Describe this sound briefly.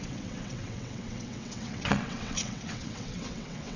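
Metal clanks from tools and parts being handled.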